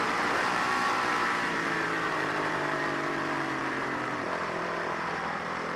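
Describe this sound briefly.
Matchless G50 single-cylinder four-stroke racing engine at full race pace, the revs climbing hard and falling away again several times as it accelerates along the straights and slows for the corners.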